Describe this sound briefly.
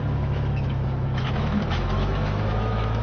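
Oliver 1650 tractor engine running steadily under load while pulling a hay rake through alfalfa windrows.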